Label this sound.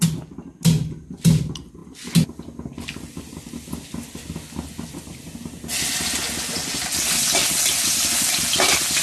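frying oil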